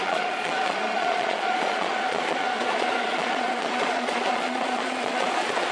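Sotetsu electric commuter train running along the track, its wheels rolling under a steady whine.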